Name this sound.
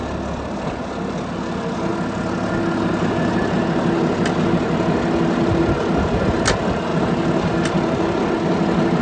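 tractor engine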